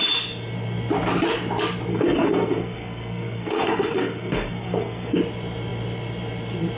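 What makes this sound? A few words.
dishes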